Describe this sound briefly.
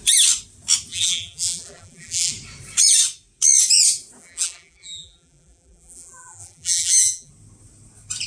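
Indian ringneck parakeets giving short, harsh, high-pitched squawks in quick runs of two or three, repeated again and again.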